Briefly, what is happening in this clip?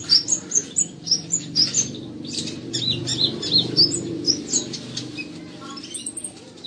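Purple-throated sunbird chirping in quick runs of short, sharp, high notes, with a steady low rumble in the background.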